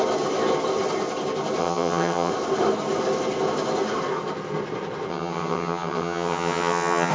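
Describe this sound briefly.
Vermeer tracked rock trencher working hard stone: its diesel engine runs under load while the toothed saw wheel grinds and clatters steadily through the rock.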